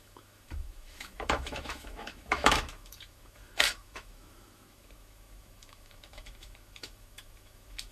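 Plastic cassette shell being handled and worked in the fingers: a run of irregular clicks and light knocks, the loudest about two and three and a half seconds in, then sparser small clicks.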